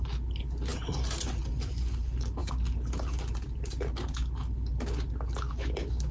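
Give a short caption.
Close-up chewing and crunching of carne asada tacos, with many small wet mouth clicks.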